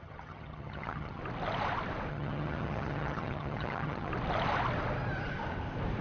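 Sea ambience of wind and water washing, fading in at the start and swelling twice, about three seconds apart.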